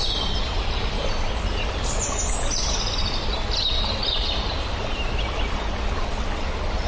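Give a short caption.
Fish fillets frying in butter in a nonstick pan: a steady faint sizzle with irregular spitting pops.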